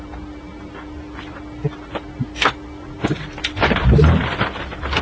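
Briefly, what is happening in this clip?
Hands wiring a rack-mount enclosure: scattered clicks and knocks of cables, plugs and tools being handled and set down on a wooden workbench.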